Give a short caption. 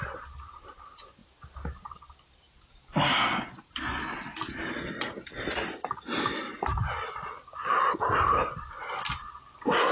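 A rock climber breathing hard while climbing.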